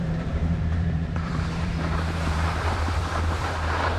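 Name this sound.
hum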